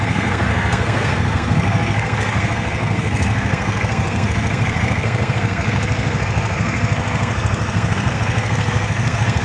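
An engine idling: a steady low rumble that does not change.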